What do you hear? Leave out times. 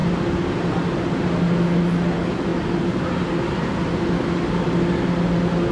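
Steady rumble and low electrical hum of an underground subway station, with two low tones holding steady and swelling slightly now and then.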